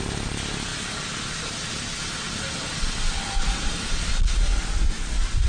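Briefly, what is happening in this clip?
Shower running, a steady hiss of spray.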